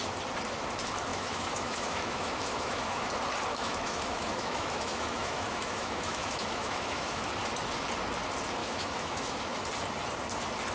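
Steady rain pattering, many small drop ticks over an even hiss, with one sharper tick near the end.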